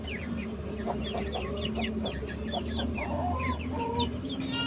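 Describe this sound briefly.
Aseel chickens calling in their coop.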